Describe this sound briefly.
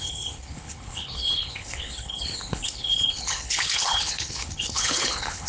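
Water sloshing and splashing in several short bursts.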